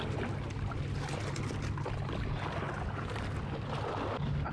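Footsteps scrambling and scraping over shoreline rocks and loose gravel, with a cluster of sharper crunches near the end, over the steady low drone of boat engines out on the water.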